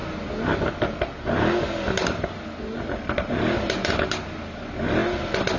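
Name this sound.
car exhaust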